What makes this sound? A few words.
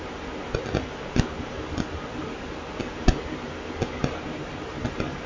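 clicks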